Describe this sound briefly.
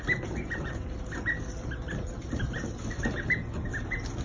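A group of ducklings peeping without pause as they feed, many short, high peeps overlapping one another.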